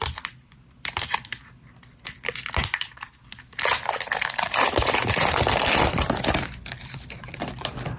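Disney Lorcana trading-card booster pack being torn open and its wrapper crinkled. Scattered short rustles come first, then a dense stretch of crinkling from about three and a half to six and a half seconds in, fading to light handling.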